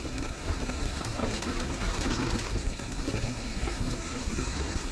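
Mountain bike riding over a dirt and leaf-strewn trail: tyres rolling over dirt and rocks, with scattered rattles and clicks from the bike, over a low wind rumble on the microphone.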